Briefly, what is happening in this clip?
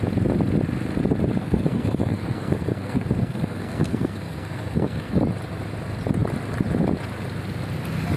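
Wind buffeting the microphone on a moving motorcycle, with small motorcycle engines running underneath.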